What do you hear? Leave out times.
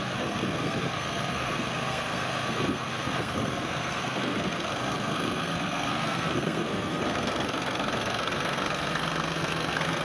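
Ford 445 loader tractor's three-cylinder diesel engine running with a steady clatter while the loader is worked and the tractor drives off.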